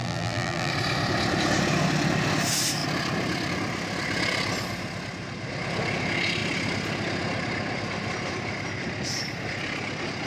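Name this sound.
train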